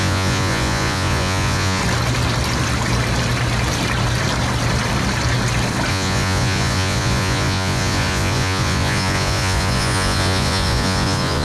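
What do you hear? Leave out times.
Small garden pond waterfall trickling and splashing steadily over stacked rocks into the pond.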